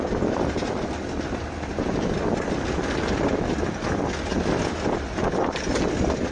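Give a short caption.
Pickup truck driving over rough ground, heard from its open cargo bed: a steady run of engine and road noise with many small metallic rattles and knocks, as the bed's metal railings shake.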